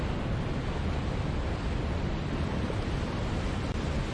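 Rushing river water pouring over rocky rapids, a steady, even rush of water.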